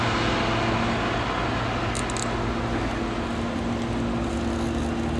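Steady low mechanical hum of a running motor, its pitch shifting slightly partway through, with a brief cluster of faint high clicks about two seconds in.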